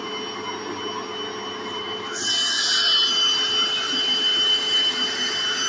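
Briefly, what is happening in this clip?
Bissell SpotClean portable carpet cleaner running, its motor giving a steady high-pitched whine under the noise of suction through the hand tool as it is worked over carpet.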